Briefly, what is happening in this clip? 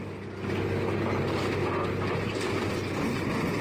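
Excavator's diesel engine running under hydraulic load as its grapple lifts a crushed car, the engine note stepping down and shifting, with a high whine joining briefly.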